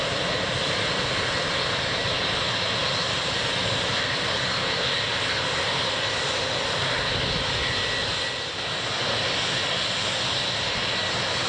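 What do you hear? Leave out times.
Airliner engines running loudly and steadily.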